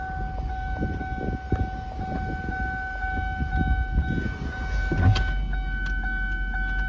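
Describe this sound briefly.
2002 Ford Thunderbird's 3.9-litre V8 idling in park, a steady low hum, under a steady high-pitched whine.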